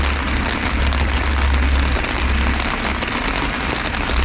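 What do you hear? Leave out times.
Heavy rain falling on harbour water and a concrete pier: a dense, even patter of drops with a steady low rumble underneath.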